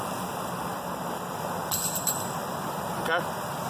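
Thrown weight landing with a single sharp knock about two seconds in, over a steady low background hum.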